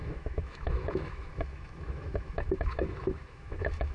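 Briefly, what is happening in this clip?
Double-bladed paddle stroking through the water beside an inflatable kayak: uneven splashes with many sharp clicks and knocks, over a steady low rumble.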